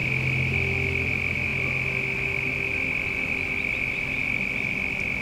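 Frog chorus at dusk: a steady, high-pitched trilling drone.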